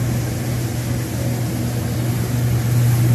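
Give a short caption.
A heavy diesel truck engine idling with a steady low hum that swells and fades a little in loudness. Faint bird chirps come through now and then.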